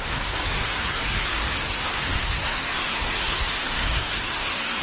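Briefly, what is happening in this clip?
Falling water of a waterfall splashing onto rocks: a steady, loud rush with an uneven low rumble.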